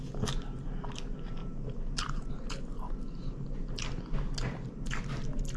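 A person chewing country-style pork ribs close to the microphone, with sharp, wet mouth smacks and clicks at irregular intervals, about one a second.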